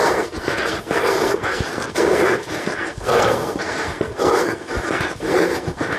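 A man breathing hard in short, forceful breaths, about one a second, from the exertion of fast mountain climbers, with light taps of his feet on the rubber gym floor.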